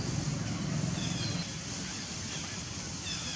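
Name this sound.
vehicle engine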